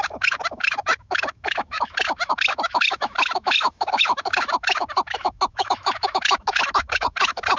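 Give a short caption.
Chukar partridges calling.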